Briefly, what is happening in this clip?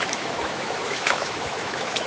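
The South Fork Skokomish River flowing in a steady rush of water.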